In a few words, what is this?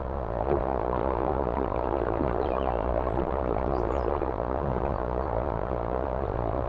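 stream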